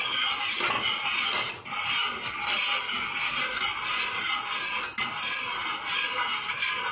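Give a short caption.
Wire whisk stirring and scraping continuously around a stainless steel pot of cocoa and cornstarch pudding as it thickens on the heat.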